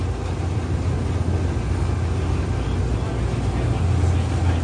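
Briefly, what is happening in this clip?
Ferry's engines running with a steady low drone, with wind buffeting the microphone on the open deck.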